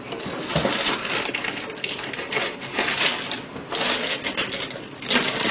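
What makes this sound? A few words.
plastic bag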